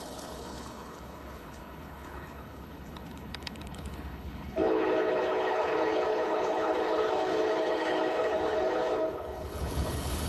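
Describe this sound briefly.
Norfolk Southern diesel freight locomotive's multi-chime air horn blowing two long blasts.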